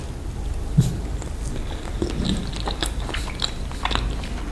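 Close-up chewing of a mouthful of caramel-topped cheesecake, with scattered small mouth clicks and smacks.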